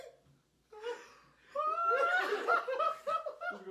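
Young men laughing hard. There are short bursts early on, then a long loud fit of rapid, pulsing laughter from just before two seconds in until near the end.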